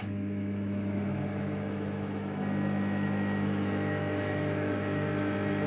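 Sharp R959SLMAA 900 W combination microwave oven running on its one-minute auto start: a steady, even hum, quite quiet and smooth.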